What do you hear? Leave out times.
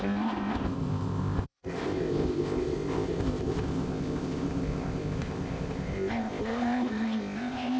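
A Ski-Doo snowmobile's two-stroke engine, heard close up from the sled, revving up and down over and over as the throttle is worked through the snow.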